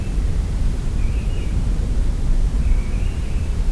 Luttons, UK - inside church ... outside mistle thrush ...
Recording made inside a church of a mistle thrush singing outside ... lavalier mics in a parabolic ... background noise ...